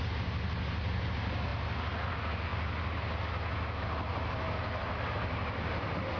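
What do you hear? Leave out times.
Freight train's container wagons rolling past on the rails: a loud, steady rumble of wheels on track.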